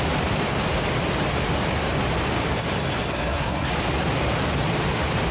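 Steady rushing of a small river flowing over rocks, with a brief high chirp about two and a half seconds in.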